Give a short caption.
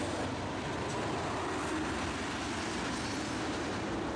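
A long freight train of container flatcars and tank cars rolling past: steel wheels rumbling and clicking over the rails, with a steady wheel squeal.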